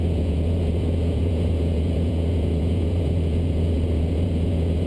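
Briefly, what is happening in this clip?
A Cessna light aircraft's piston engine and propeller running steadily in flight, heard from inside the cabin as an even, low drone that does not change in pitch or loudness.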